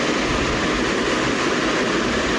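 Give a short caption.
Steady background hiss of room noise.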